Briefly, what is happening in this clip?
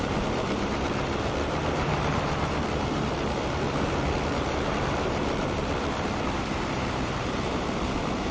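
Radio-controlled plane heard from onboard: its motor whines steadily.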